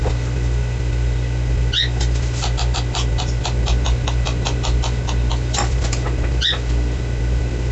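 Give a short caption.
A metal fork clicking and tapping on a stone counter as small balls of biscuit dough are pressed flat.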